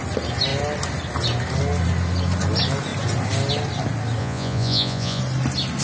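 Birds calling: short high chirps repeating every half second or so, with a few lower calls, over a low steady hum.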